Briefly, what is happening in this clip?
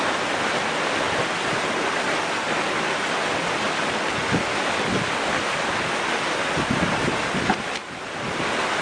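Waterfall pouring into a rocky pool: a steady rush of falling water.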